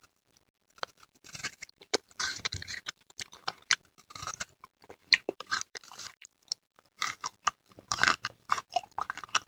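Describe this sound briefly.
Close-up mouth sounds of someone wearing braces eating frozen ice cream bars: quiet bites, crunching and wet chewing heard as irregular clusters of sharp crackles and clicks, with short pauses between.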